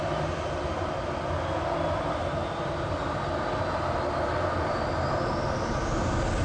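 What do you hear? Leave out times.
Boeing 737-800's CFM56 turbofan engines spooling up to takeoff thrust as the airliner starts its takeoff roll.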